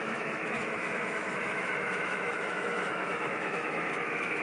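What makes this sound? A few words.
model train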